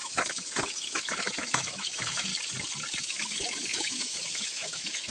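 Steady sound of running water, with small clicks and knocks over it.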